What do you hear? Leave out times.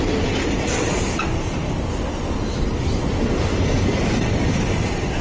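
Freight wagons of a long pulp train rolling past close by: a steady rumble and clatter of steel wheels on the rails, with a few sharp clicks.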